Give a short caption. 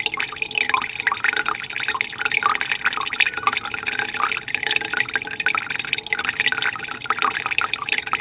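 Steady trickling and dripping of water, a dense patter of small drops that keeps on without a break, over a faint steady hum.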